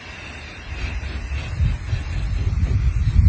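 Aerosol spray paint can spraying camouflage paint onto sheet metal: a steady hiss, with a low rumble underneath.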